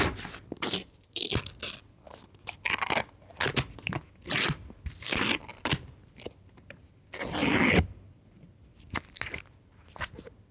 Sound effects > Objects / House appliances
Paper Rip and Stick
Sound of different paper ripping and crumples and sticky noises too. Recorded for infographics with text sliding in and out in grungy style.
book, close, crumple, cut, foley, grunge, infographic, magazine, newspaper, noise, page, paper, rip, ripping, rough, rustle, sheet, shuffle, stick, tear, tearing, text, texture, up